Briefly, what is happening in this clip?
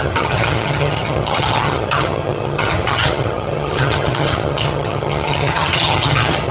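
Typing on a computer keyboard: irregular short runs of keystroke clicks with pauses between them.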